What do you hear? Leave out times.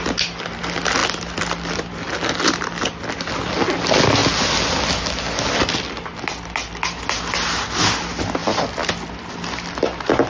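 Plastic poly mailer bag crinkling and being torn open by hand, with many small sharp crackles and rustles.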